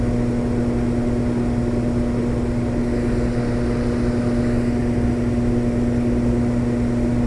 Estonia oil shale mine ventilation intake
soundwalk around the building that houses the machines blowing in fresh air into the oil shale mine 70 metres under ground
Ida-Virumaa, Estonia, July 2010